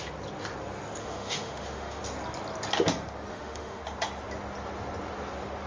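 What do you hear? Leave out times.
Scattered light clicks and taps of a spoon against a mixer-grinder jar as sugar is spooned into the mango and milk.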